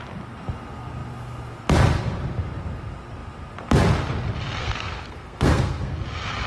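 Aerial fireworks shells bursting overhead: three loud booms about two seconds apart, each trailing off in a rolling rumble, the later two followed by a fizzing crackle.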